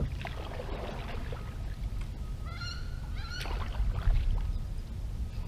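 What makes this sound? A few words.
goose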